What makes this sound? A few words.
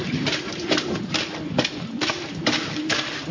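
footsteps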